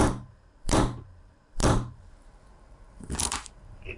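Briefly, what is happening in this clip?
Clicks and knocks of a watchmaker's bench tools and equipment.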